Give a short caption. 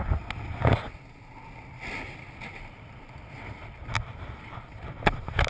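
Snowboard sliding and carving on packed snow: a steady scraping hiss, broken by many sharp knocks and clatters.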